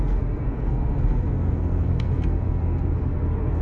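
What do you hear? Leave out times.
Mazda RX-8's rotary engine and road noise heard from inside the cabin while driving, a steady low drone whose engine note shifts slightly as the manual gearbox is shifted.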